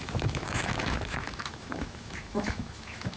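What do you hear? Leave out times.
A puppy licking food off its own paws.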